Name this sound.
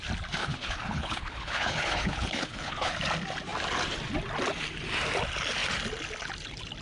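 water splashing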